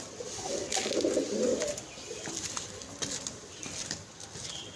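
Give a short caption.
Domestic pigeons cooing.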